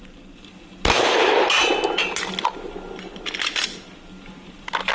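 Pistol shots on an outdoor range: one loud shot about a second in with a long echo, then several shorter, quieter sharp cracks, some with a brief metallic ring.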